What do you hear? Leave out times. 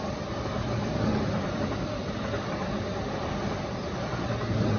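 Electric commuter train approaching and passing.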